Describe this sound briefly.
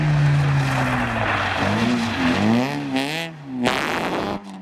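Renault Mégane rally car's engine revving hard, its pitch climbing and falling repeatedly as the car slides sideways on loose gravel.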